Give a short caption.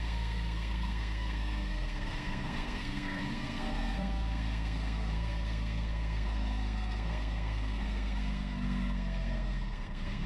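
Motorcycle engine running at road speed with wind and tyre noise, its revs rising and falling slowly as the bike takes the bends.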